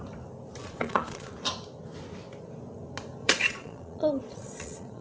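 Eggs being cracked open with a metal knife over a glass bowl: several sharp taps and clicks of knife on shell and glass, the loudest about three and a half seconds in.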